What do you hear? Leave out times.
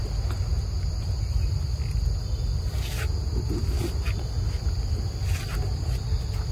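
A steady, high-pitched drone of insects, with a low rumble underneath.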